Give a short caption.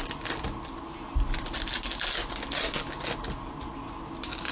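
Trading-card pack wrappers being torn open and crinkled.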